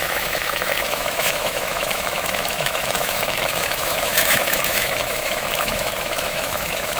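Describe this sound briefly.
A pot of stew boiling hard over a wood fire: a steady bubbling hiss with scattered sharp pops.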